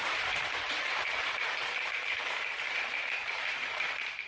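Shaker cup of water and G Fuel powder being shaken, the liquid sloshing in a steady hiss that stops abruptly near the end.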